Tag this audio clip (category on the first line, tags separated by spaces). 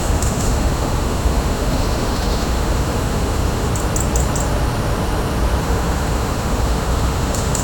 Soundscapes > Nature
alice-holt-forest natural-soundscape field-recording nature raspberry-pi soundscape phenological-recording meadow